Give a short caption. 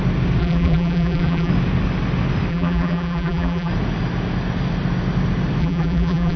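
Heavy fire trucks' engines running steadily as the trucks roll slowly past in a line, with a low, even engine rumble under the road noise.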